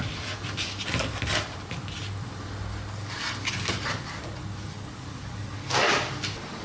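Chrome car door mirrors handled and set down on cardboard: a few light clicks and knocks, then one louder short scrape about five and a half seconds in.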